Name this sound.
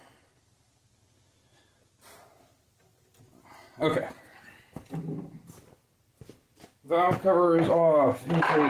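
pliers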